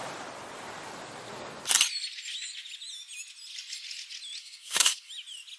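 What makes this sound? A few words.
birds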